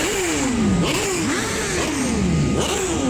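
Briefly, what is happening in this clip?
Many motorcycles riding by in a procession, their engines running over a steady low rumble.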